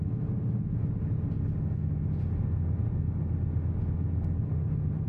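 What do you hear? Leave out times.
Cabin of a 2005 ElDorado EZ Rider II transit bus under way: its Cummins ISB diesel engine runs with a steady low drone and road noise.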